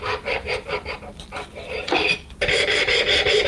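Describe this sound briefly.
Serrated wire of a cake leveler sawing back and forth through a sponge cake, slicing it into thin layers: quick, even rasping strokes with a few brief pauses.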